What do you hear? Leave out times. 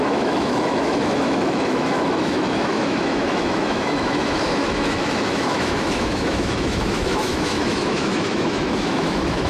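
Railroad cars of a train rolling steadily past: a continuous, loud noise of steel wheels running on the rails.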